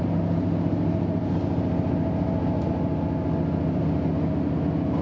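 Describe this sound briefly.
KiHa 110 series diesel railcar pulling away from a station, heard from inside the passenger cabin. The diesel engine runs under load as the train gathers speed.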